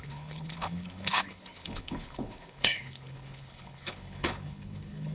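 A metal spoon knocking and clinking against a metal cooking pot, a series of irregular sharp knocks, a few of them ringing briefly, over a low steady hum.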